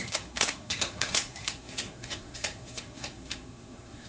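Tarot cards being shuffled by hand: a quick, uneven run of crisp papery taps and snaps lasting about three seconds.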